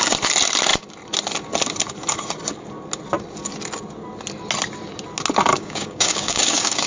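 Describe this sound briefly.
Hands unpacking a small building-block set: a clear plastic bag of parts crinkling and a cardboard box rustling, in irregular bursts of crackling with small clicks.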